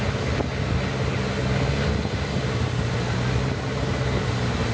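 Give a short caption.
Motorboat engine running steadily, a low drone under a wash of noise.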